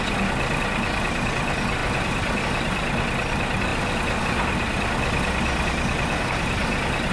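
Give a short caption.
Heavy-truck engine sound running.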